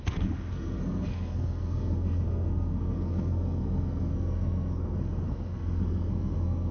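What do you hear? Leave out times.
Small boat's engine running steadily under way, a constant low drone.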